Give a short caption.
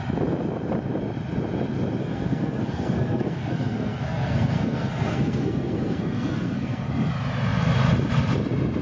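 New Holland TX32 combine harvester working under load as it cuts a standing crop: a steady drone of engine and threshing machinery that swells and eases slightly as the machine moves.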